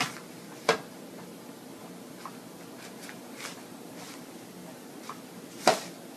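Scattered sharp ticks and taps from a motorized Cat's Meow toy, its wand darting under the nylon cover while cats paw and pounce at it. The three loudest taps come just after the start, about a second in and near the end. A faint steady low hum lies underneath.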